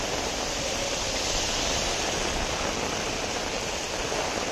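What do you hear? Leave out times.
Steady rain falling on a wet street and pavement, an even hiss throughout.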